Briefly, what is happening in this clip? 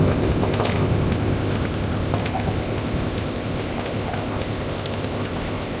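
Steady outdoor rumble of wind on the microphone and water, with scattered faint clicks.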